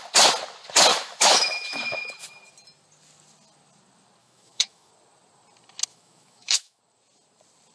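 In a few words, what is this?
rifle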